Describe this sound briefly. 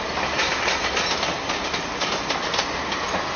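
Steam-hauled passenger train behind NSW C38 class Pacific 3830 running past and away.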